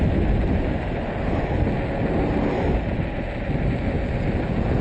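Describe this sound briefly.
Wind rushing over a handlebar-mounted action camera's microphone, with tyre noise on asphalt, during a fast downhill bicycle ride.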